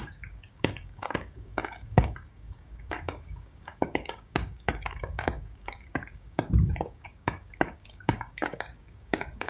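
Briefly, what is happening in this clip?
A cat chewing and crunching treats close up: a busy, irregular run of crunchy bites and mouth clicks.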